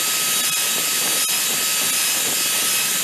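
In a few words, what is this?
CNC router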